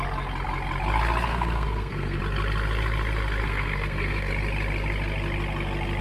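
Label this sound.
car engine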